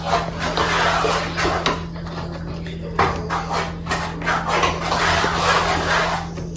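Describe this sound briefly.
Thick, warm custard cream pouring from a pot and flowing into an aluminium baking tray over biscuits: a soft, uneven wet noise that swells and fades.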